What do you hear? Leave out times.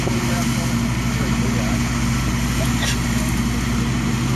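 1991 Sampo-Rosenlew 130 combine harvester working through standing winter barley: its diesel engine and threshing machinery drone on at a steady pitch.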